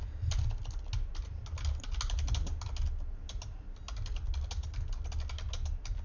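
Typing on a computer keyboard: fast, irregular keystroke clicks, with a brief lull about three and a half seconds in.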